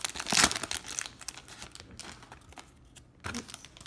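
Plastic wrapper of a 2018 Bowman baseball card pack being torn open and crinkled by hand. The crinkling is loudest in the first second, then thins to scattered rustles, with one more brief rustle near the end.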